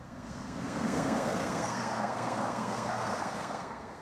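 Express passenger train passing at speed over the level crossing: a rushing rumble that swells over the first second, holds for a couple of seconds, then fades as the train goes by.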